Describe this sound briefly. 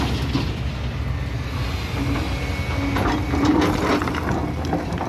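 Kobelco hydraulic crawler excavator's diesel engine running under load, with repeated clanks and crashes of stone rubble as the bucket breaks up and drags a stone masonry wall.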